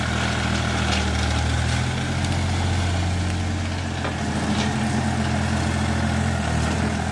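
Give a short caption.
Heavy diesel engine of an earthmoving machine running through the clearing work, its low note stepping up and down as the load changes. A few short sharp cracks cut in.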